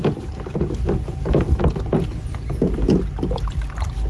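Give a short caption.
Chicken eggs being washed by hand in a plastic basin of water: water sloshing and splashing, with irregular sharp clicks as the eggs knock against each other and the basin.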